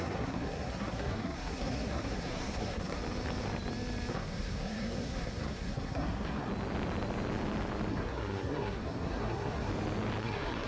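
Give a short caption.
Small drone's electric motors and propellers running steadily in flight: a loud, steady low hum with higher whining tones, and wind rushing over the on-board microphone.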